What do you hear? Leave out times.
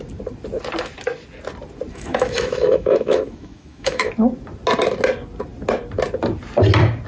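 Metal wire beaters clicking and clinking as they are handled and pushed into the sockets of a plastic hand-mixer head.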